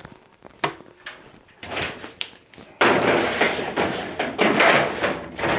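Clunks and rattling of plastic and sheet-metal parts being handled on a stripped-down washing machine. A few sharp knocks come about a second in, and busier clattering runs from about halfway through.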